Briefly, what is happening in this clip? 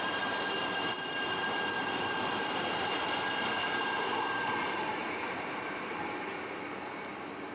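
Yamagata Shinkansen E3 series 2000 train passing through a station on the adjacent track.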